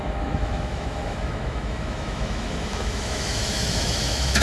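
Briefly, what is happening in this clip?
Heavy diesel engines of the concrete pump and ready-mix truck running steadily, a low rumble under the pour.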